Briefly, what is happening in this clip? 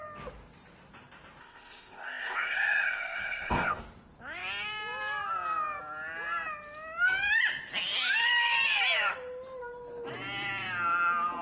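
Domestic cats yowling: about six long, drawn-out wailing calls in a row that rise and fall in pitch.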